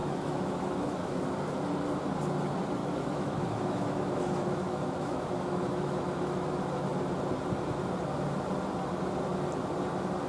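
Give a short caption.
Moored car ferry's diesel engines running with a steady low drone.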